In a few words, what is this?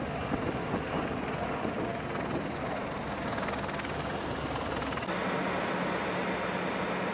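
machinery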